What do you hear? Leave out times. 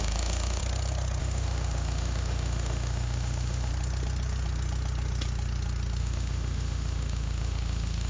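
Farmall tractor engine running steadily.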